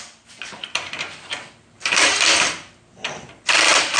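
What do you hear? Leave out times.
Cordless drill running in three bursts as it backs screws out of a wooden shipping crate.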